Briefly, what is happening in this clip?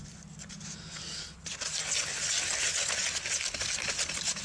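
Flat wooden stick stirring and scraping a thick, lumpy cement and sodium silicate mix in a container.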